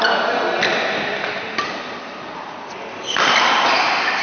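Badminton rackets striking a shuttlecock during a doubles rally: sharp cracks about a second apart, the loudest about three and a half seconds in, echoing in a large hall.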